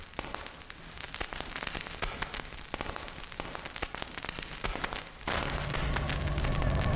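Irregular crackling clicks over a faint hiss. About three-quarters of the way through, a low steady hum comes in beneath them.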